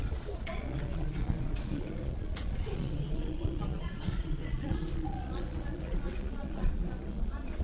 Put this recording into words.
this place near the lake has seen many Sunday tourists and trippers during the last 100 years, now it's almost abandoned, only a small kiosk is left, though many people have a rest here, on this sunny early spring afternoon. (SD702, DPA4060)